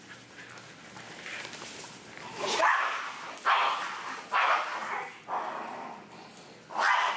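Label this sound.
dog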